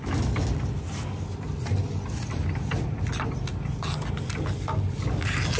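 A hand trowel scraping and tapping along the groove of a concrete wall-panel mould: a few short, sharp scrapes and clicks in the second half and a louder scrape near the end, over a steady low machine rumble.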